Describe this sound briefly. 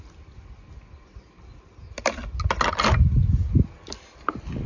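Swimming-pool water sloshing and splashing as a hand and the camera dip in and out of the water, with a low muffled rumble between a few short splashes.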